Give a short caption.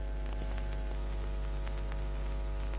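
Steady electrical mains hum with a buzzing stack of overtones, under faint crackle and scattered clicks: background noise on the soundtrack of an old 35 mm film.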